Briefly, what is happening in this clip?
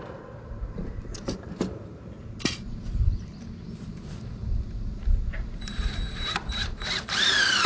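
Cordless drill driving screws into the wooden frame in four runs.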